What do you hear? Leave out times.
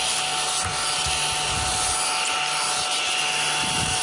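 ODISTAR mini desktop vacuum cleaner running on two AA batteries: a small motor gives a steady whine with an airy hiss. A few soft rubbing bumps come as it is pushed across a desk mat.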